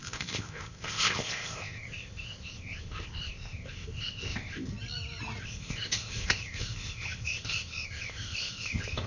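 Small birds chirping and twittering in rapid, overlapping short notes, starting about one and a half seconds in and carrying on until near the end. Before them there is some rubbing and handling noise, and a few sharp taps sound through the birdsong.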